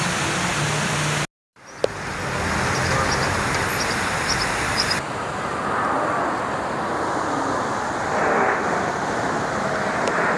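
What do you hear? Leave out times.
Distant jet engine noise from the Blue Angels' F/A-18 Hornets flying over the city, a steady rushing sound whose pitch sweeps slowly up and down as they pass. It is framed by city street traffic noise, with a few sharp clicks in the later part.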